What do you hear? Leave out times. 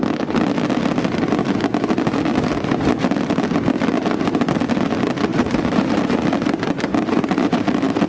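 Aerial fireworks barrage: many shells bursting in quick succession, the reports and crackle running together into one continuous loud rumble without a break.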